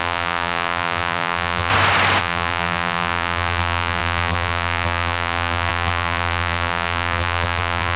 Soundscapes > Nature
AMB-Rainfall at a corn field, Kathmandu, Nepal - 26Jun2025,1925H
An evening rainfall on a corn field. Recorded with Shure Motiv microphone connected to an iPhone.
Corn, AMB, Nepal, Rain, Field, Kathmandu